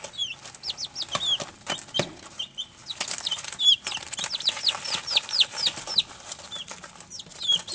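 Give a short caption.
Barred Rock chicks peeping: a stream of short, high, falling chirps that come in busy bursts with quieter stretches between, over rustling and light pecking in wood shavings.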